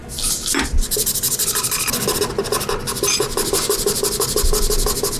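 Pen scratching rapidly across paper in quick short strokes, writing or scribbling, with one sharp click about half a second in.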